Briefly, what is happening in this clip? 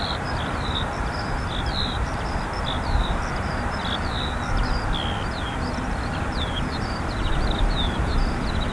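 Small birds chirping continuously over wind rumbling on the microphone.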